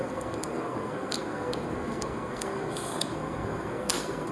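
Small plastic clicks and ticks as the battery cap is fitted back onto a laser rangefinder's battery compartment, with one louder click about four seconds in, over a steady background hum.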